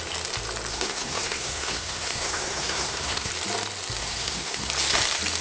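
Sesame-crusted tuna steaks sizzling steadily in hot oil in a stainless steel skillet, with many small crackling pops, searing on their second side just after being flipped.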